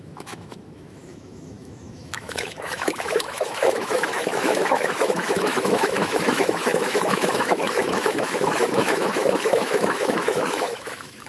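A hand sloshing and splashing through muddy water in a plastic tub. It starts about two and a half seconds in and dies down near the end.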